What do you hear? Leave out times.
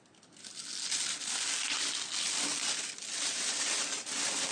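Cordless electric screwdriver whirring in several short runs, some rising or falling in pitch, as it turns the screws of a coffee machine's housing.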